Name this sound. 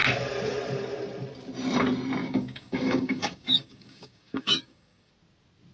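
workshop handling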